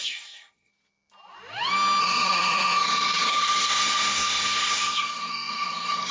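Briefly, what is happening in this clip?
Sliding compound miter saw.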